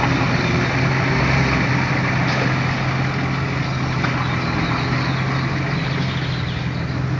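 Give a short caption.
4x4 truck engine running steadily with a low hum while the truck works through a muddy water hole, swelling a couple of times.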